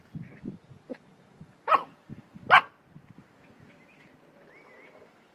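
Puppies barking in play: two loud, sharp barks a little under a second apart, with a few smaller yips before them.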